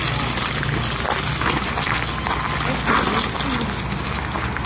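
Steady outdoor background noise with faint, distant voices of people.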